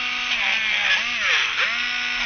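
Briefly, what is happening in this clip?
Small battery electric eraser whirring as its spinning tip erases thin white whisker lines out of pencil shading. The motor's pitch dips and recovers several times as the tip is pressed into the paper and lifted.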